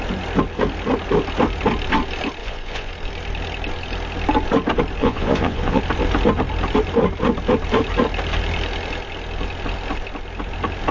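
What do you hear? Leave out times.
Old flywheel jaw crusher crushing stones, with several bouts of rapid cracking and crunching rock over the steady running of the tractor engine that drives it by belt.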